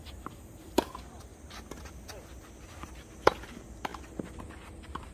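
Tennis doubles rally: sharp pops of rackets striking the ball, the loudest about a second in and again past the middle, with lighter knocks between them.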